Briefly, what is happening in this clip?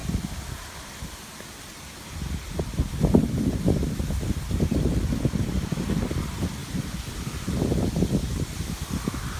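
Wind buffeting the phone's microphone outdoors, an uneven low rumble in gusts.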